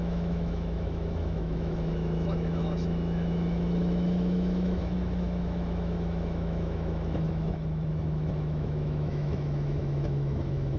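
Turbocharged 2JZ-GTE straight-six of a 1996 Lexus SC300, heard from inside the cabin, running at steady cruising revs. About halfway through, the engine note starts to fall slowly as the revs drop off.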